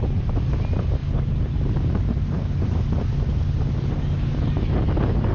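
Strong wind buffeting the microphone at speed on a towed tube, with water rushing and splashing.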